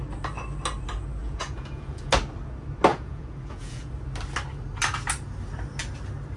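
Metallic clicks and clacks of a Beretta Silver Pigeon over-under 12-bore shotgun being put together, its barrels fitted onto the action and the gun closed. About half a dozen sharp clicks, the loudest about three seconds in and a quick run of them about five seconds in, over a low steady hum.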